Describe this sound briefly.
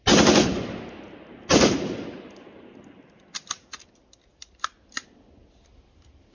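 Rifle gunfire: four loud shots in two pairs.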